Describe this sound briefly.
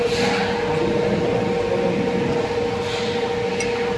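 Steady machine hum of workshop equipment, one constant mid-pitched tone over a low rumble, with a few light metallic clicks and a small knock as the filling machine's stainless valve parts are handled.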